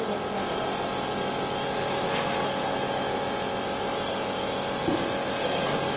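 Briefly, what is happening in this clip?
Oleo-Mac electric high-pressure washer running steadily: a constant motor hum under the hiss of the water jet spraying a vehicle.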